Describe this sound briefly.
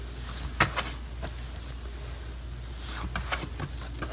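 Hands kneading and patting a ball of bread dough on a plastic cutting board.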